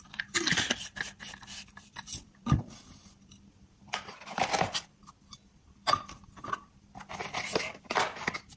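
Small stainless-steel cups from a vacuum flask set being handled: lifted out of the box's insert and stacked, giving scattered light clicks, taps and short scrapes every second or so.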